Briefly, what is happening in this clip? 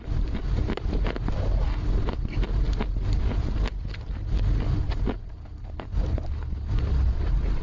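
A chunk of dry loess clay being bitten and chewed, dense irregular crunching with a few brief pauses.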